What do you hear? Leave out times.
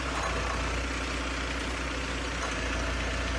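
Truck engine running steadily, powering the hydraulic pump of a truck-mounted grab crane.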